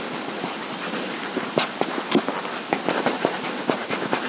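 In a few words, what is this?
stylus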